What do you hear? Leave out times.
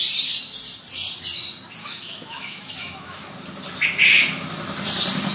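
Male quail calling its chattering contest call (ceketer).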